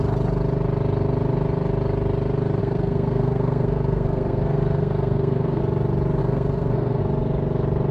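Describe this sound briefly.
Small fishing boat's engine running steadily at one speed while under way.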